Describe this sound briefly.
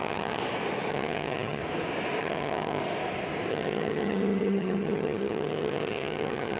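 Jet engines of an Asiana Airlines widebody twinjet running steadily as it rolls slowly along the runway.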